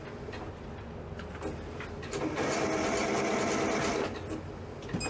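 Sewing machine stitching a knit sleeve hem with a double (twin) needle. After a quieter pause with a few small clicks, it runs steadily for about two seconds, starting about two seconds in. It stops, followed by a few clicks near the end.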